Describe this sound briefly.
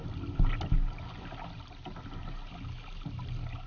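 Water slapping and splashing against the hulls and amas of a Hobie Tandem Island sailing kayak under way in choppy water, over a steady low rumble of rushing water and wind. Two louder splashes come late on.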